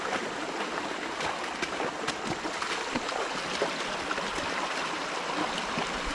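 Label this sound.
river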